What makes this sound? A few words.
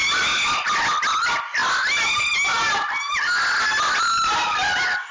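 screaming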